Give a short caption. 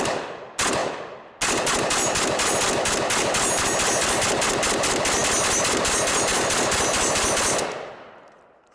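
FB Radom Beryl 5.56 semi-automatic AK-pattern rifle firing: two single shots.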